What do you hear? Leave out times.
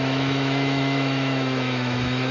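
Stihl MS880 two-stroke chainsaw running flat out, ripping lengthwise through a yew log on a Logosol F2 chainsaw mill.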